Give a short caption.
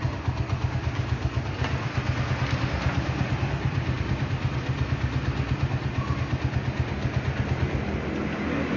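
Motorcycle engine revving.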